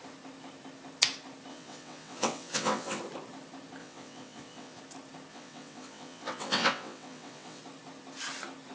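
Small clicks and knocks of craft tools being set down on a cutting mat, a pen among them, with a short scuff near the end as the card is slid across the mat. A low steady hum runs underneath.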